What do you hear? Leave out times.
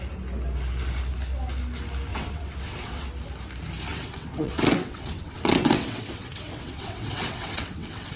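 Black plastic bag rustling and crackling as it is handled and pulled off a large cardboard box, with a few sharp crinkles or knocks.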